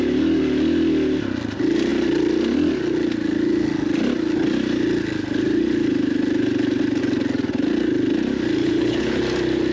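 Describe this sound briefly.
KTM dirt bike's single-cylinder engine under way on a trail ride, revs rising and falling with the throttle.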